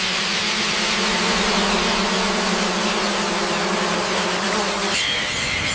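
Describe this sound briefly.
A mass of flying foxes in flight: a dense buzzing hum over a steady low drone, growing louder.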